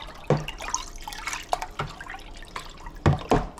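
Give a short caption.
Soy-sauce pickling brine being stirred by hand in a plastic tub, sloshing and splashing irregularly.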